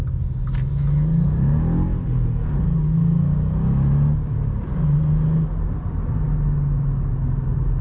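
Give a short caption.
Volkswagen up! GTI's turbocharged 1.0 TSI three-cylinder engine heard from inside the cabin under low road and tyre rumble.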